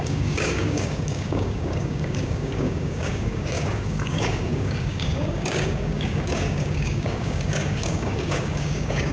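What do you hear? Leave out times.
Irregular clicks and knocks of chess pieces being set down and chess clocks being pressed at many boards during blitz games, over a steady low hum.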